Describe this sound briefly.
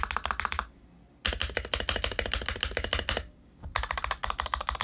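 Typing test on an NK65 entry-level mechanical keyboard fitted with its stock keycaps.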